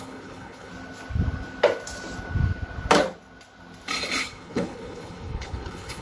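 A few sharp clicks and clatters of small hard parts being handled, as a plug lead with clips is rigged to an oven's heating lamp; the loudest comes about three seconds in.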